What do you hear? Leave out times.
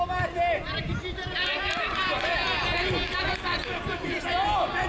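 Overlapping shouts and calls from spectators and young players at a children's football match, several high voices calling out at once, with no single speaker clear.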